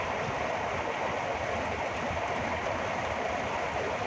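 A steady hiss of background noise at a low level, even throughout, with no distinct events.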